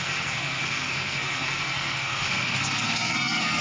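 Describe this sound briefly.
Honda Nighthawk 250's parallel-twin engine running low.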